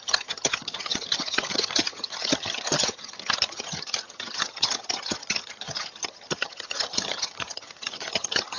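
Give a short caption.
Heavy rain hitting a car's roof and windows, heard from inside the car.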